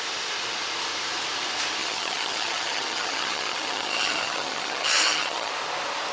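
MRT300-series diesel railcar pulling into the platform and coming to a stop, with a steady rumble from the car and engine. A short, loud hiss of air sounds about five seconds in as it halts.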